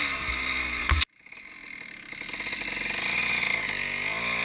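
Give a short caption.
Dirt bike engine running under the rider, rising and falling in pitch with the throttle, heard through a bike-mounted camera.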